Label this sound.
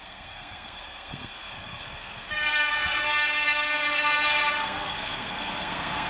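freight train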